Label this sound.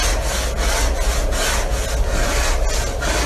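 chalkboard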